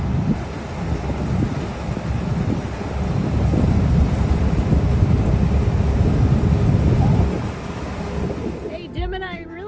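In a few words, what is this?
combine harvester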